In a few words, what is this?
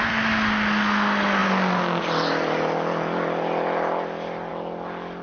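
rally car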